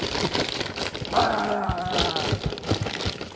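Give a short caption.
Crinkly plastic snack packaging of Ritz cheese crisps being handled and opened, with irregular crackling throughout.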